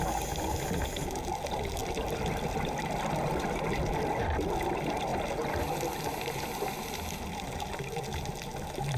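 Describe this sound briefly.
Underwater sound on a scuba dive: the steady rush and gurgle of water and the diver's exhaled regulator bubbles.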